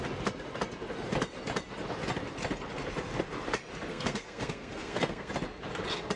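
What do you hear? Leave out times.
Railroad passenger coaches rolling past close by, their steel wheels clicking over the rail joints in a fast, steady clickety-clack over a continuous rumble.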